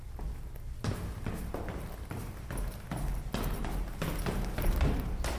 The Loop, Chicago, IL, USA - SAIC
I got into NYU! - SAIC students.